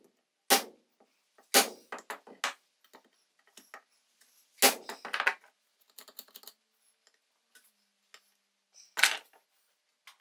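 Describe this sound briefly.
Irregular metal clicks, clinks and knocks of hand tools and small metal parts being handled and set down on a wooden workbench while an old blowtorch's burner is taken apart, with a few sharper knocks scattered through.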